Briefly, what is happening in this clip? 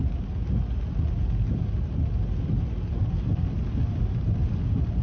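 Stormy weather: heavy rain hissing, with wind buffeting the microphone in a restless low rumble.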